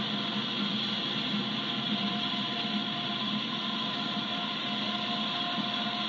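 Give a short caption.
Steady background hum and hiss with several faint, unchanging tones, with no distinct event.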